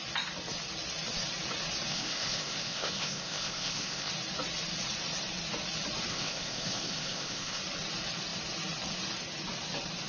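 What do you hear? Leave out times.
Green peas frying in hot oil in a non-stick wok: a steady sizzle.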